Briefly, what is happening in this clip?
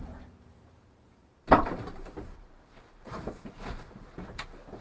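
Car doors shutting on an Audi TT.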